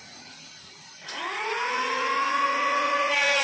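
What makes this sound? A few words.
electric planer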